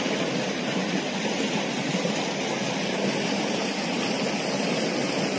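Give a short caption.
Waterfall.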